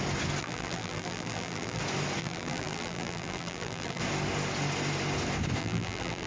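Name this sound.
hum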